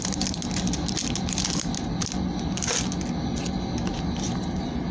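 Plastic trading-card sleeve crinkling with scattered small clicks as a card is slid into it, with one louder snap about three seconds in, over a steady low hum.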